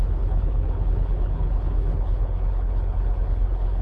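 Semi truck's diesel engine idling, a steady low rumble heard inside the cab.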